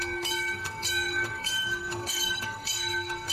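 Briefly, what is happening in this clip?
Ng15 two-foot-gauge steam locomotive under way.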